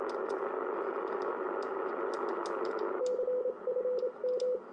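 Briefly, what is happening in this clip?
President Lincoln II transceiver's speaker giving a steady receiver hiss, with a few sharp clicks from handling.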